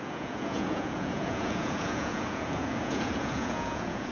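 Steady city street noise of road traffic, heard from a tram standing at a stop, growing a little louder about a second in.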